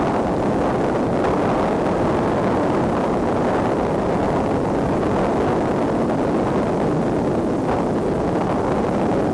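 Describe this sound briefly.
Loud, steady rushing of wind buffeting the microphone of a camera moving up a road climb, mixed with rumble from the ride.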